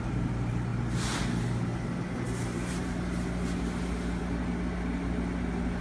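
Steady low hum of room background noise, with a short rustling hiss about half a second in and a few faint soft taps a little later.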